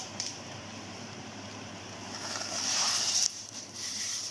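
Fried chana dal being tipped off a sheet of paper into a bowl: paper rustling and a rush of dry fried lentils sliding in, loudest for about a second past the middle and cutting off suddenly, over a steady low hum.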